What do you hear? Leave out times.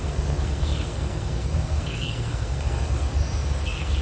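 Outdoor ambience.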